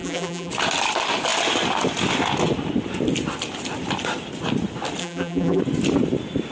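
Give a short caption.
A Labrador puppy's sounds at play, with irregular clicks and knocks throughout.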